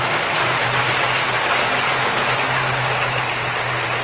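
Model railway trains running on the layout: a steady hiss and rattle of wheels on the track with a steady low hum underneath.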